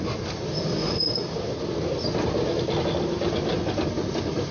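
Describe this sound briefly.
BR Standard Class 4MT 4-6-0 steam locomotive working toward and past the listener.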